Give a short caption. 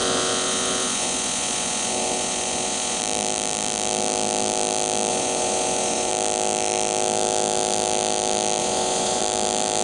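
AC TIG arc from an Everlast 200DV welding cast aluminum: a steady buzz with a hiss over it. The welder is feeding filler rod to fill a V-groove ground into a crack in the casting.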